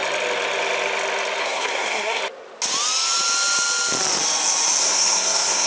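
Drill press running after drilling a steel rod. About two and a half seconds in, an angle grinder spins up with a rising whine and cuts into a steel rod with its cut-off disc.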